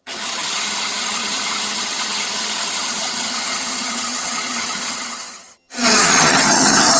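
Electric blender grinding roasted nuts into a dry meal. It runs steadily for about five seconds, stops briefly, then runs again noticeably louder for about two seconds near the end.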